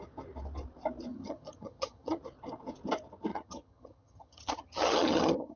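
Ratchet wrench on a long extension tightening the nuts of a washing machine drum's new shaft-and-spider: a run of irregular metal clicks and knocks, with one louder, harsher sound lasting under a second about four and a half seconds in.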